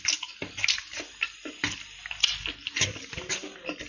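Close eating sounds: wet squishes and irregular clicks as rice and chicken liver fry are mixed by hand on a stainless steel plate and eaten.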